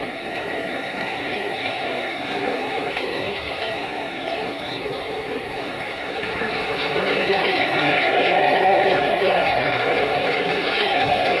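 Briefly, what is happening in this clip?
Diesel-hydraulic locomotive (CFR class LDH1250) hauling Talent DMU cars through the station at low speed, its engine running steadily.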